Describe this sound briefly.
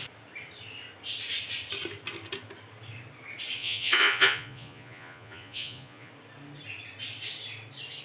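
Metal pressure cooker pot and utensils clattering and clinking as chopped vegetables are dropped in, in irregular bursts, with birds chirping in the background.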